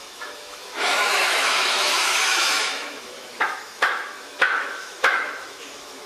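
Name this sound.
power tool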